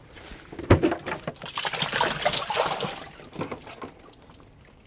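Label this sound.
water splash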